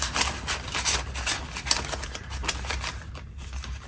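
Paper banknotes rustling and a clear plastic zipper envelope crinkling as cash is handled and slipped into a binder wallet, in a run of short, irregular rustles and clicks.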